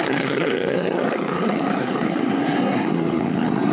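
Rock bouncer buggy's engine running hard under load as it climbs a steep dirt hill, its pitch held nearly steady.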